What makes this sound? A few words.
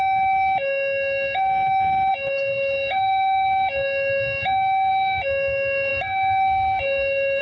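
level-crossing alarm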